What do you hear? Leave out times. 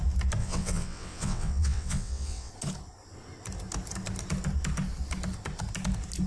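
Typing on a computer keyboard: irregular quick runs of sharp key clicks over a low knocking.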